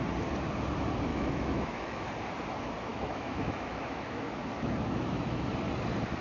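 A Hess trolleybus standing at a stop, giving a steady low electric hum that fades about one and a half seconds in and returns more faintly later, over passing street traffic.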